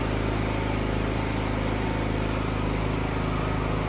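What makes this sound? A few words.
generator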